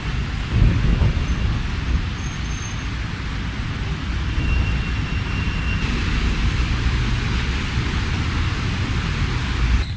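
Outdoor city ambience: a steady wash of road traffic noise, with wind rumbling on the camera microphone.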